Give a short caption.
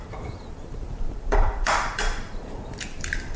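Glass bowls clinking and knocking on a granite countertop, with eggs tapped on a bowl rim to crack them.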